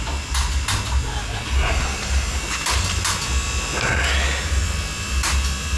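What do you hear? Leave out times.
Close-up handling noises from hands working a graft.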